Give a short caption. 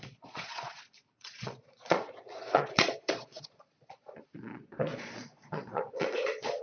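Clear plastic shrink wrap crinkling and tearing as a sealed box of hockey cards is unwrapped.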